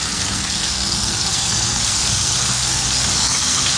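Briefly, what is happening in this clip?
Battered dori fish fillets deep-frying in hot oil.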